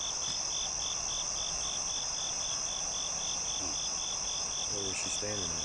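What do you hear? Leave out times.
Night insect chorus.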